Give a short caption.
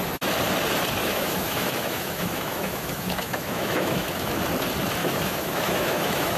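Heavy rain driven by strong thunderstorm winds, a dense steady rush.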